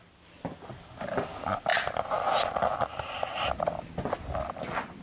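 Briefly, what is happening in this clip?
Footsteps and rustling as a person moves about a small room holding the recording phone.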